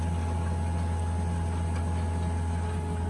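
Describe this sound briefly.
Skid loader engine running steadily under load, driving a hydraulic auger boring a pier hole in dry soil, with a steady hum and a higher hydraulic whine.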